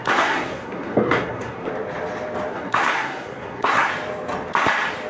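Nail gun firing five times, about a second apart with one longer gap, driving nails through a board panel into its framing. Each shot is a sharp crack with a brief trailing rush.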